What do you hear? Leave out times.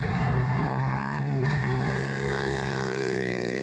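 Race quad (ATV) engines at high revs accelerating away, the pitch swelling and wavering with the throttle.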